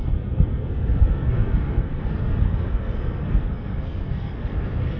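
Wind buffeting an action camera's microphone during a bicycle ride, a steady rumbling rush with road noise underneath.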